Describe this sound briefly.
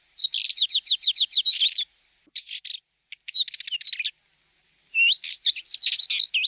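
Northern wheatear singing.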